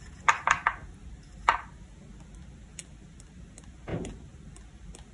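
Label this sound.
paintbrush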